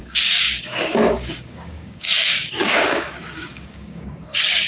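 Dry rice poured from a glass into a bucket, a glassful at a time: about four short rushes of grains a second or two apart.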